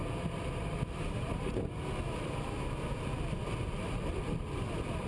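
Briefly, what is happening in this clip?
Air rushing over the canopy of a DG300 sailplane, heard from inside the cockpit as a loud, steady rush with no engine. A faint tone that bends up and down in pitch sits underneath.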